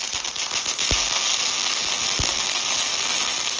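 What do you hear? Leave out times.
MIG welding arc running a bead with the shielding gas on: a steady crackling sizzle.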